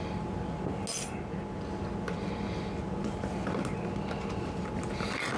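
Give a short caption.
Kitchen utensil scraping and tapping as mayonnaise is spread on bread.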